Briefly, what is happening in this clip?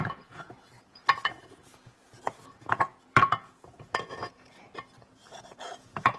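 Hammer tapping a metal bearing driver to drive a needle bearing into an aluminium engine crankcase, seating it against its retaining clip.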